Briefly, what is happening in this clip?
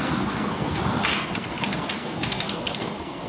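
Loud, steady rush of tornado wind and rain.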